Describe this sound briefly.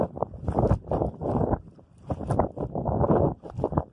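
Rough, uneven outdoor noise of wind on the microphone and moving river water, rising and falling irregularly with no clear pitch.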